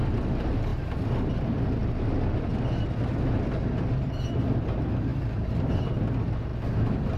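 Oliver 720 small square baler running steadily as straw is fed through it, over the steady low hum of the tractor driving it. A few short high squeaks come through.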